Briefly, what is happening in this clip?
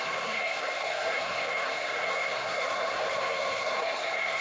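Handheld hair dryer running continuously: a steady rush of blown air with a constant high motor whine.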